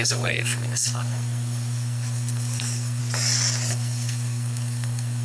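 Soft rasp of embroidery floss being drawn through fabric stretched in a hoop, with a sharp click about a second in. A brief murmur of voice opens the stretch, and a steady low hum runs underneath.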